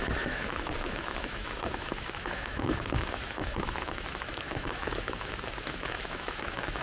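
Rain falling, with many irregular drops ticking sharply close by.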